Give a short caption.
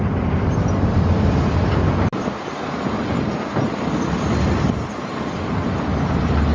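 Heavy diesel construction machinery running steadily under load, with a thin high whine over the engine noise.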